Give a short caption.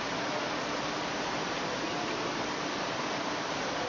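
Loud, steady din of heavy diesel construction machinery inside a rock tunnel.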